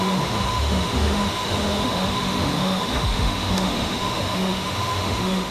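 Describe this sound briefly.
FDM 3D printer laying down the first layer: the print head's cooling fan hums steadily while the motors give short low whines that start and stop as the head changes direction.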